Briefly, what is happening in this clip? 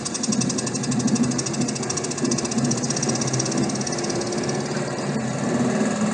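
Cumulative compound DC motor running up as its supply voltage is raised: a fast, even ticking over a steady running hum that slowly grows louder.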